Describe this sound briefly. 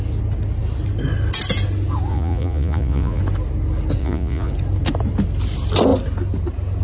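Dishes and utensils clinking and knocking as they are handled, in scattered single strikes.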